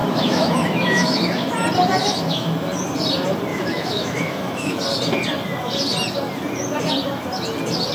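House sparrows chirping faintly and repeatedly, several short chirps a second, over a low steady hum of town background noise.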